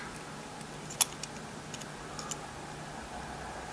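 Lock pick working the pins inside a Schlage Everest cylinder: faint metallic ticks and scrapes, with one sharper click about a second in.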